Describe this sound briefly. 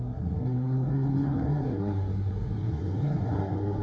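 Porsche 911 (997) Carrera S's flat-six engine under hard driving, its revs climbing and falling again and again.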